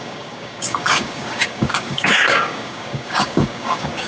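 A person eating macaroni and cheese from a metal bowl with a spoon: scattered small clicks of spoon and mouth, with a short loud breath through the nose about two seconds in.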